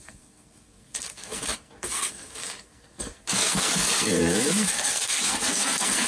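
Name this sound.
plastic bag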